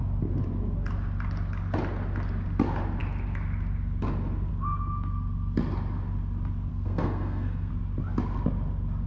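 Tennis balls being hit and bounced: a scatter of sharp, irregular impacts echoing through a large indoor tennis hall, over a steady low hum.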